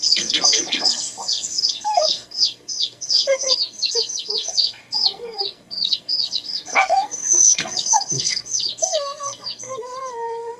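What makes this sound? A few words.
bird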